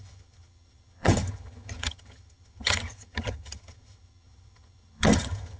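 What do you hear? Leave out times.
Chopping strokes into a hollow tree trunk.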